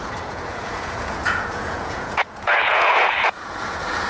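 Steady rumble of a passing freight train, then about two and a half seconds in a radio squelch click and a loud burst of radio static lasting under a second, as from a railfan's scanner tuned to railroad traffic.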